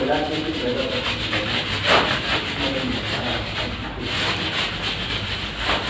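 Whiteboard duster rubbing marker writing off a whiteboard in repeated back-and-forth scrubbing strokes.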